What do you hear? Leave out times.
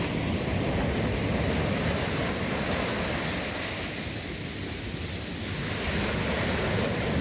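Ocean surf breaking and washing up the beach, a steady rush that swells and eases several times as waves come in.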